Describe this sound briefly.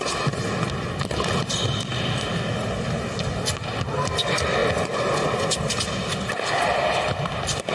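Indoor tennis match sound: a low crowd murmur between points.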